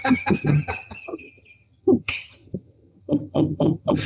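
People laughing: a burst of rapid, repeated ha-ha laughter that fades out about one and a half seconds in, then another short round of laughter near the end.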